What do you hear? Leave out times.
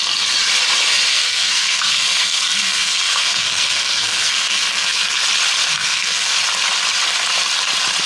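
Whole fish frying in a pan of hot oil.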